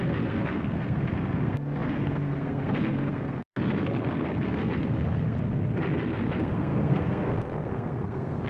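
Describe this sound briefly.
Battle sounds.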